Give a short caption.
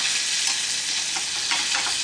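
Flour-coated chicken breasts sizzling loudly in hot olive oil in a frying pan.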